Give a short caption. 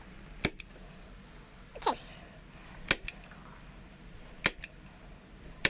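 Staple gun driving staples through screen mesh into a wooden hive bottom-board frame.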